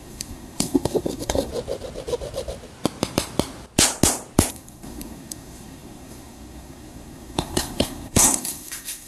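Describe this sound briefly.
Hard, glassy sugar coating of apple tanghulu (candied mini apples) being tapped, giving quick clusters of sharp clicks, several strokes at a time with short pauses between. The crisp click shows the syrup has set into a hard candy shell rather than staying sticky.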